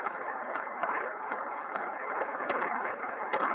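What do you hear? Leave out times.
Sony ICF-2001D shortwave receiver tuned in AM narrow sync to a weak signal on 3375 kHz in the 90 m tropical band: steady, narrow-band hiss with frequent crackles of static.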